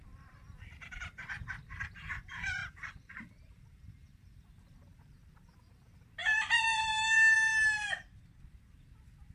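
Chickens clucking in a quick run of notes, then a rooster crowing once about six seconds in: one long held call that drops at its end.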